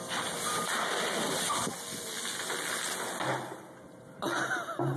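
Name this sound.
water jug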